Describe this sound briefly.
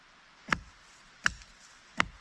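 Repeated chopping strikes.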